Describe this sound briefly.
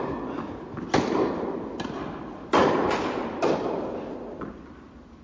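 Tennis rally.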